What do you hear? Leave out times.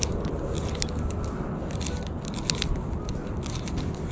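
Spinning reel being cranked on a lure retrieve, giving a run of small, irregular clicks and ticks.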